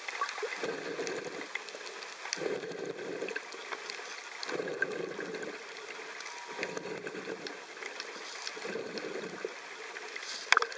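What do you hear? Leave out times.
Underwater sound through the camera's housing.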